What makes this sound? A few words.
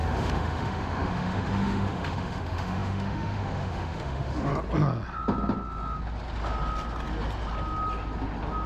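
reversing alarm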